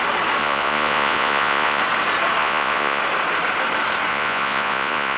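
Steady city street noise, with a heavy vehicle's engine running close by.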